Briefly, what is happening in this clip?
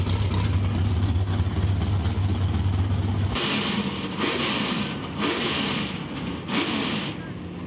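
Small-block V8 drag-car engines revving, the pitch rising and falling in repeated blips.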